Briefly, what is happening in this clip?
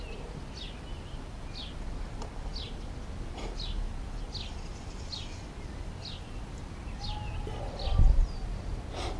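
A small bird calling repeatedly.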